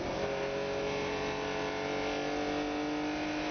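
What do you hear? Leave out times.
Austin-Healey 3000's straight-six engine heard on board under full acceleration.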